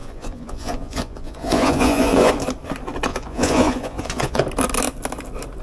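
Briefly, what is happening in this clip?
A parcel being handled and unwrapped: packaging rustling and scraping, with a string of small clicks and knocks.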